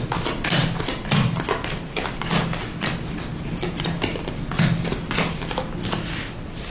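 Playing cards being dealt one by one onto a table mat: a run of soft, irregular snaps and taps as cards are laid down and slid into place, with sharper snaps just under a second in, about two and a half seconds in, and near five seconds.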